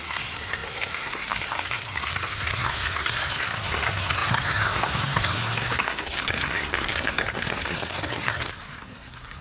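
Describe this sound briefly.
Whole fish deep-frying in a pan of hot oil, the oil sizzling and crackling steadily.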